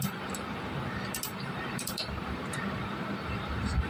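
A few faint computer mouse clicks, scattered through near silence.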